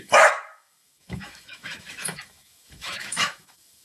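A dog barks once, loud and sharp, about half a second in. Three shorter, quieter bouts of sound follow.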